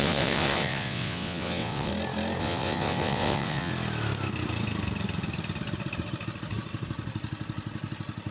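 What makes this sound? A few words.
water pump engine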